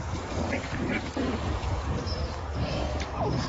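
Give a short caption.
Puppies play-fighting, making scattered short growls and yips.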